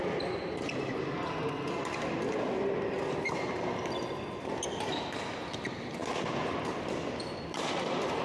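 Badminton rally in a large hall: sharp cracks of rackets hitting the shuttlecock, the loudest about seven and a half seconds in, with short squeaks of shoes on the court mat over a steady hall din.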